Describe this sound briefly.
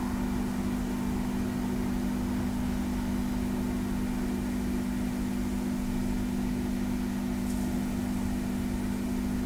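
A steady low electrical-sounding hum, with faint soft brushing now and then as fingertips stroke and trace over the bare skin of a back.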